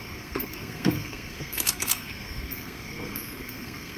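Crickets and other night insects trilling steadily, with a quick run of sharp camera-shutter clicks about two seconds in.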